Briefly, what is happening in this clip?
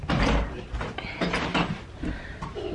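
A few separate knocks and bumps of household things being handled and moved about.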